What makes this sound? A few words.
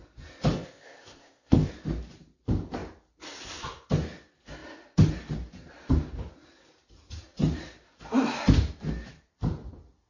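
footsteps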